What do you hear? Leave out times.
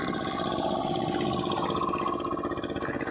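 Small fishing boat's inboard engine running steadily.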